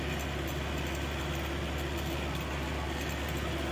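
Bus engine and road noise heard from inside the driver's cabin while driving: a steady drone with a constant low hum underneath.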